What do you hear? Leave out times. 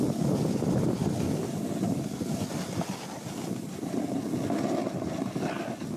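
Wind rushing over the microphone and the hiss and scrape of sliding down a packed, groomed snow run.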